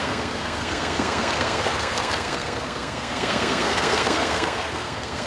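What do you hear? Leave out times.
Ocean surf: waves breaking and washing in.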